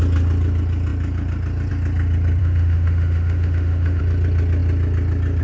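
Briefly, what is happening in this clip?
A steady low mechanical drone.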